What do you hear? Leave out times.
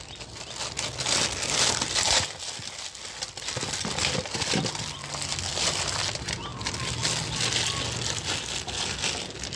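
Thin plastic bag crinkling on and off as a hand squeezes cooked rice out of it onto a plastic feeding tray for cats.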